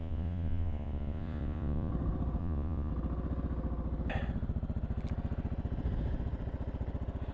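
Kawasaki KLR 650's single-cylinder four-stroke engine idling steadily with an even, rapid thumping pulse. A sharp click about four seconds in and a fainter one a second later.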